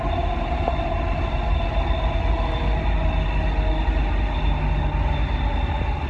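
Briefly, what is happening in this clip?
Dubai Metro train running at speed, heard from inside the passenger car: a steady rumble with a running whine.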